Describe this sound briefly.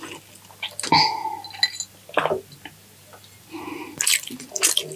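Close-miked person eating, chewing and crunching food with many irregular sharp smacks and crunches.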